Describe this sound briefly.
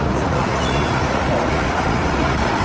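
Wind rumbling on the microphone over a steady wash of outdoor noise, with faint distant voices.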